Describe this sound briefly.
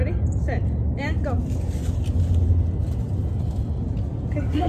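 Wind buffeting the microphone as a steady low rumble.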